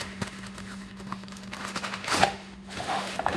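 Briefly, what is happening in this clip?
Plastic packaging crinkling and rustling as it is handled.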